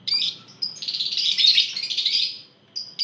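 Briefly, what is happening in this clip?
A flock of caged Fischer's lovebirds calling.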